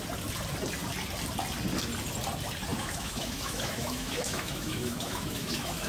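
Steady trickle of water from the garden pond, with a few faint small clicks.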